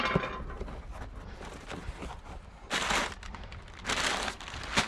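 A cardboard shipping box being opened by hand: a short scrape of tape and cardboard at the start, then crumpled brown kraft packing paper pulled out, crinkling in short bursts about three and four seconds in.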